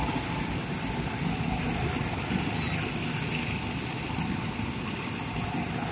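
Go-karts running around the track, a steady engine hum without sharp events, over a steady high-pitched hiss.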